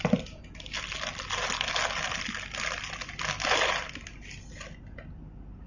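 Clear plastic bag crinkling as it is handled and a spinning-reel handle is pulled out of it, stopping about four and a half seconds in.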